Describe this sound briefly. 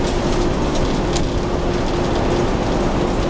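Gardner 5HLW five-cylinder horizontal diesel engine of a 1959 Bristol MW5G coach running steadily under way, heard from inside the cab along with road and body noise.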